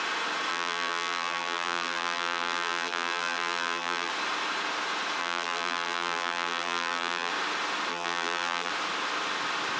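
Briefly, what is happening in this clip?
Helicopter in cruise flight heard from inside the cockpit: a steady, even drone of engine and rotor with a constant whine.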